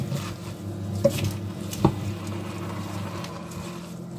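A spatula stirring wilting spinach leaves with chunks of chicken and prawns in a stainless-steel pot: soft rustling and squishing, with two light knocks against the pot about one and two seconds in, over a low steady hum.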